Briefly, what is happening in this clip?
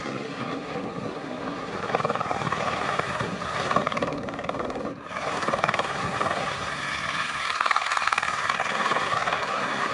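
Eurocopter AS350 B2 helicopter hovering low on a post-maintenance check flight: steady single-turboshaft whine and main-rotor sound.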